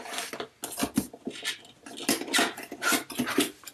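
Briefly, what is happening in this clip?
Cardboard box being opened and its packaging handled: irregular rustles, scrapes and light knocks.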